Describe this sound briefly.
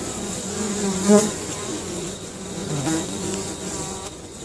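Honey bees and common wasps buzzing at a beehive entrance, their wingbeat hums wavering up and down in pitch as insects fly close and away.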